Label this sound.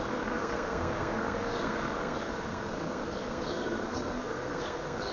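hum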